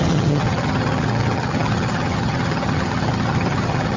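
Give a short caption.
Robinson R44 helicopter in flight, heard from inside the cabin: a steady low drone of the main rotor and the Lycoming six-cylinder piston engine.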